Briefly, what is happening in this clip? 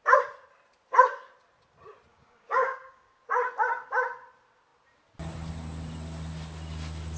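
An animal gives about a dozen short, sharp calls in quick runs.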